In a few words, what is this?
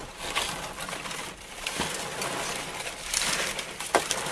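dove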